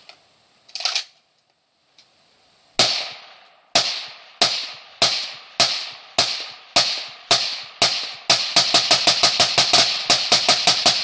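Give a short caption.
Suppressed Bushmaster ACR rifle firing.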